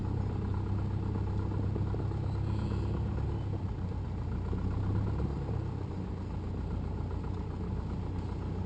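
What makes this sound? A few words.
aircraft engine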